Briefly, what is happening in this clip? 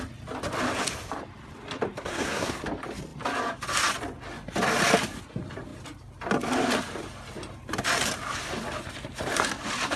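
Snow shovels scraping and chopping snow off steps in irregular, repeated strokes, some short and sharp, some drawn out.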